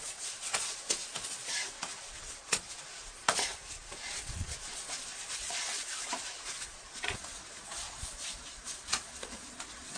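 Hands pulling apart and setting down balls of lavash bread dough on a floured wooden board, making irregular soft pats and taps. A duller thump comes a little before halfway.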